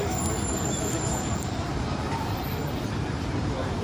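Busy city street ambience: steady traffic noise mixed with the chatter of a crowd of people.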